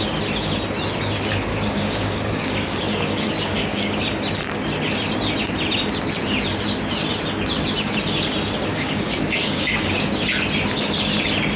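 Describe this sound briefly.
A brooder full of five-week-old chicks (Barred Plymouth Rocks, Golden Buffs and Easter Eggers) peeping and chirping all together. Many short high calls overlap without a break, over a low steady hum.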